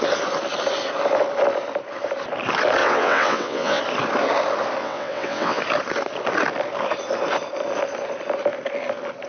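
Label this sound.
ice skates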